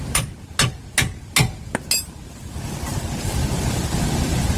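About five to six hammer taps on the steel parts of a Nissan Juke's front wishbone and ball joint, roughly 0.4 s apart, each with a short metallic ring. The taps come in the first two seconds and then stop.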